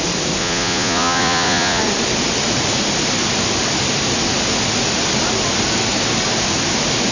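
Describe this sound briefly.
A waterfall rushing steadily.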